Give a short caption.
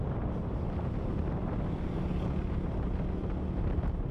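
Engine of the vehicle carrying the camera running under way.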